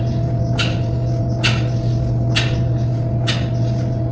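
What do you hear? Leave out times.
Steady low electrical or ventilation hum in a room.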